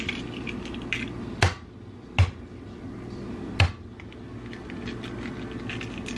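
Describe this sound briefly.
Eggs being cracked on a hard edge.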